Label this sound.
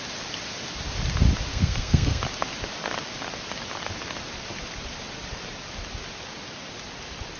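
ambience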